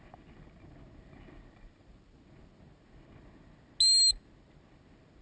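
A single short, loud blast of a dog training whistle, one steady high note about a third of a second long, a bit over three and a half seconds in: a stop or sit signal to a retriever running a blind retrieve. Faint wind and open-marsh background around it.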